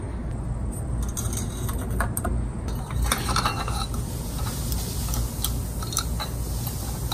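Scattered light metal clicks and taps as a Yoshimura spark arrester insert is slid into the end cap of a stainless RS-3 muffler and seated, with a few more clicks near the end as a hex key goes into its retaining bolt.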